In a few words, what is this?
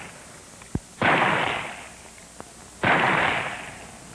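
rifle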